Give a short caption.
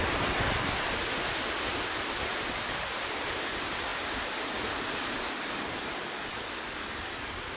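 Ocean surf breaking and washing over a rocky shore.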